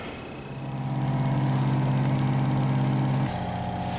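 A steady low-pitched hum fades in, holds, and cuts off abruptly about three and a half seconds in, leaving a fainter hum.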